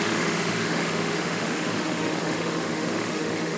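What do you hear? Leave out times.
Heavy truck's diesel engine running steadily as it works through mud.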